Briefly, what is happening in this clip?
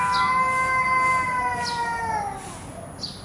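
Two domestic cats yowling at each other in a territorial standoff: long, drawn-out, wavering calls that rise and fall in pitch, four or five of them.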